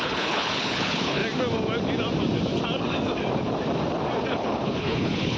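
Sea surf breaking and washing up the beach, with wind buffeting the phone's microphone in a steady loud rush.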